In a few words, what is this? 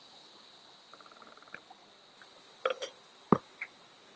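gear handling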